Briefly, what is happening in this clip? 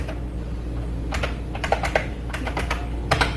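Keystrokes on a computer keyboard typing a short command: scattered key clicks.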